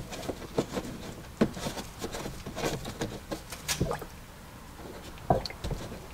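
Engine oil from a Shelby GT350R draining out of the oil pan into a nearly full drain pan, heard as faint, irregular pattering and dripping.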